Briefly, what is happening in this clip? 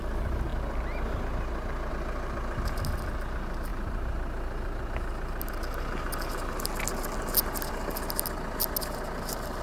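Vauxhall Cascada 2.0 CDTi diesel engine idling steadily.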